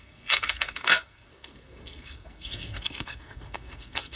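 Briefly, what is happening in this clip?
A plastic CD jewel case and its paper booklet being handled: sharp clicks and taps of the case.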